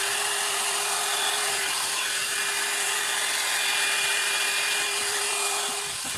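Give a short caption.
Handheld hair dryer running with a steady rush of air and a fixed motor hum, blowing acrylic paint outward for a bloom pour.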